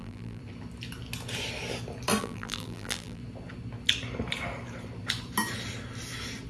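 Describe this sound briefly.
A person eating ramyeon: slurping noodles and chewing, with chopsticks and a metal spoon clicking against a stainless steel bowl. There is a steady low hum underneath.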